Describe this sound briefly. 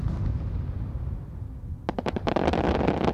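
Aerial firework shells bursting: a sharp report.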